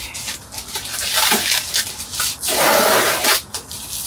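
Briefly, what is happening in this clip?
A cardboard box and its packaging being opened by hand: irregular rustling and tearing.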